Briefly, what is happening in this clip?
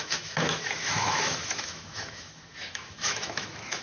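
A cardboard shipping box being cut open and its packaging pulled out and handled: scraping and rustling of cardboard, with several sharp knocks as the boxes bump against the desk.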